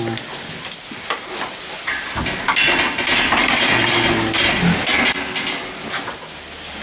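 Pigs rooting and shuffling through fresh wood-shaving bedding: loose rustling and scratching that grows loudest in the middle, with low grunts near the start and again about four seconds in.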